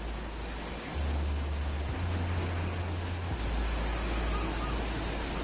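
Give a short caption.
Rain falling steadily on wet concrete and puddles, an even hiss.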